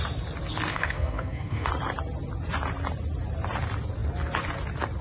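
Steady high-pitched drone of insects, with a few faint footsteps crunching on gravel.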